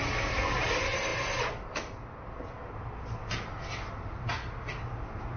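Double-sided adhesive tape being peeled with a rasping hiss for about two seconds, then a few light clicks and taps as the plastic side-skirt overlay is handled.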